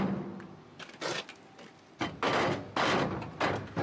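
Aluminium loading ramps clanking and scraping against the trailer's metal tail as they are slotted into place, a loud clatter at the start followed by several shorter knocks and scrapes.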